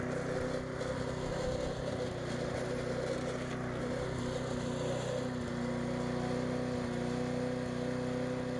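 Briggs & Stratton Classic side-valve engine on a Viking mulching rotary mower running at cutting speed while the mower is pushed through grass. The engine note settles into a steadier tone about halfway through.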